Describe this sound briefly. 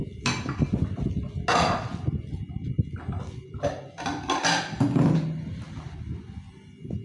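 Ceramic dishes being scrubbed with a soapy sponge in a stainless steel sink: continuous rubbing and handling noise.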